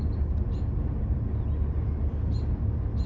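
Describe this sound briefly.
Outdoor ambience: a steady low rumble with small birds chirping and twittering on and off throughout.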